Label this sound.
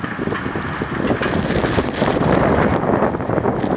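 wind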